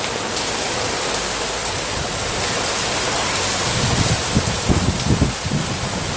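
Heavy rain pouring down on wet pavement in a steady hiss, with an irregular low rumble from about three and a half to five and a half seconds in.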